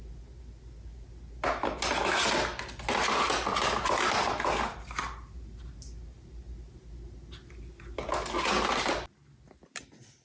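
Small clear plastic storage boxes being handled, the plastic rattling and scraping in three bursts, the longest one in the middle, over a low steady hum.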